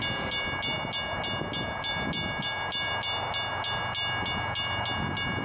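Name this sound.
freight train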